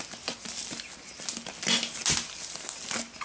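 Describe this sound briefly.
Hands squeezing, stretching and kneading a thick slime with small beads mixed in.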